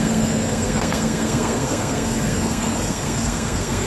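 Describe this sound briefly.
Steady outdoor background noise with a continuous high, thin whine throughout.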